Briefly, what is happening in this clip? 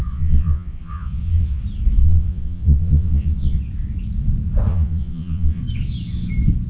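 Wind rumbling on the microphone.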